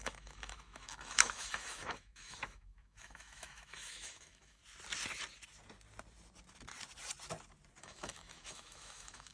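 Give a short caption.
Pages of a large hardcover book being turned one after another: repeated swishes and rustles of paper, with occasional sharp taps as the pages are handled.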